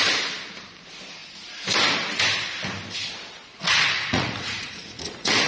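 Green bananas and plastic crates being handled: irregular heavy thuds and knocks, several clusters, each dying away with the echo of a large hard-floored room.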